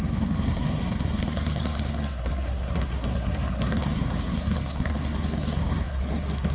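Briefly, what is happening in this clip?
Harley-Davidson Heritage Classic 114's Milwaukee-Eight V-twin running through Rinehart exhausts at low speed, a steady, loping exhaust beat with no hard revving.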